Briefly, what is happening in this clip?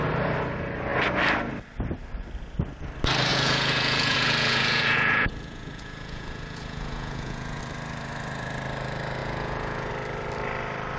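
Gas-engine pressure washer running steadily with the high-pressure spray hissing from the wand.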